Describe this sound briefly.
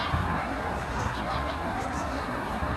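Small songbirds chirping in the background, many short high chirps scattered throughout over steady background noise.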